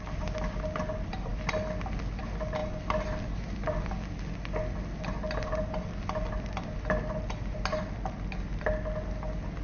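A wooden spatula stirs chopped onion and garlic frying in a coated pot, with repeated short scrapes and knocks against the pot over a low sizzle.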